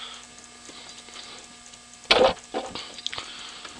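Hands working on parts around the valve cover of a big-block engine that is switched off: light rustling and handling, then a short loud clatter a little over two seconds in, followed by a few small clicks.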